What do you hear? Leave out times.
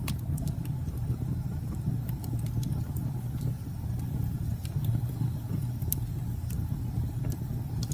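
Wood fire burning in a fireplace.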